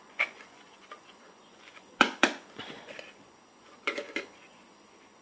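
Clear hard-plastic fruit mould clacking and clicking as it is handled. There are a handful of sharp clicks, and the loudest is a close pair about two seconds in.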